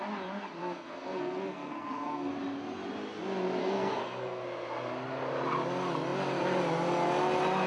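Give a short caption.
Rally car engines at full throttle, the note climbing through the gears and dropping back on lifts and braking as a Mk1 Ford Escort and a Citroën hatchback race around a circuit.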